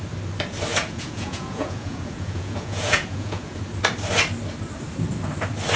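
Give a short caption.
Chalk scraping on a chalkboard in short strokes drawn along a ruler, laying in parallel hatching lines: about eight brief scratches at irregular intervals, over a steady low hum.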